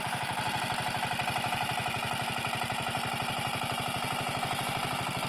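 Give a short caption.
Kamco Super DI 12 hp power tiller's diesel engine running steadily while its rotary tiller churns dry soil, with a fast, even diesel clatter.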